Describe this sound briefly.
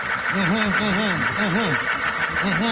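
Congregation shouting in response to the preacher.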